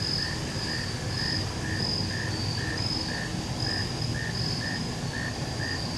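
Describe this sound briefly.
Crickets chirping in a chorus at dusk.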